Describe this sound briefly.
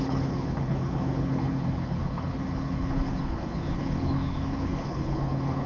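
Steady low engine drone of a lawn mower running, holding a couple of flat tones.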